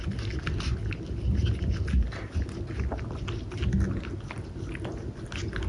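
Toy poodle eating cake, close to the microphone: many small, irregular wet clicks of licking and chewing.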